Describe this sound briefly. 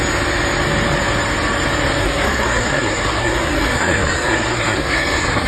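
Heavy truck engine running steadily, a constant low rumble with a thin, even whine above it.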